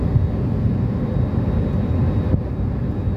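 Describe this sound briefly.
Jet airliner cabin noise during the climb after takeoff: the steady, deep drone of the engines and rushing air, heard from inside the cabin at a window seat over the wing.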